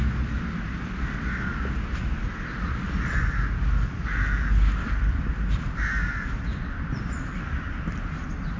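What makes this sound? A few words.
crow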